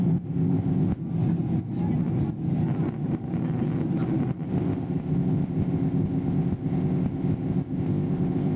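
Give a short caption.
Jet airliner cabin noise in flight: a steady, loud, low drone of the engines and the air rushing past the fuselage.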